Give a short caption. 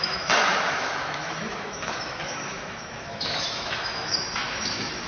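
Ball hockey play: about four sharp clacks of sticks and ball, each fading with an echo, among short high squeaks of sneakers on the court floor.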